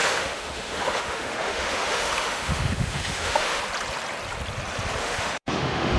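Ocean surf washing on the shore, rising and falling in slow swells, with low wind rumble on the microphone. The sound cuts out for an instant about five and a half seconds in.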